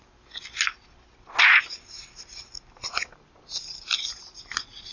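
Paper pages of a notes packet being turned and handled: a handful of short rustles and crinkles, the loudest about one and a half seconds in.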